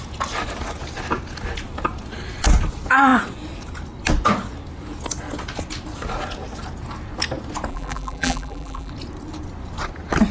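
People eating ice cream from small tubs with wooden spoons, with several sharp knocks as the tubs and lids are handled and set on the table, the loudest about three seconds in. A brief murmur of a voice follows just after it.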